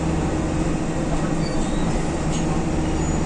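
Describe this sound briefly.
Alexander Dennis Dart single-deck bus heard from inside the passenger cabin, its engine pulling under load with a rising drivetrain whine.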